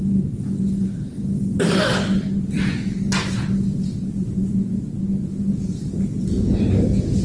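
A person coughs sharply about two seconds in, then more softly a moment later, over a steady low hum and room noise.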